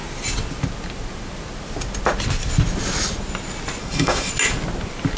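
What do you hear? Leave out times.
Metal X-shaped laptop stand being handled and unfolded: its arms and hinge give a series of clicks and knocks over faint rubbing.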